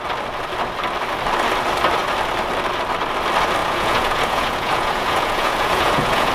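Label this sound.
rain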